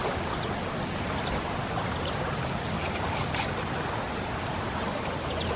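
Steady rush of wind and lapping water, with a few faint clicks about halfway through.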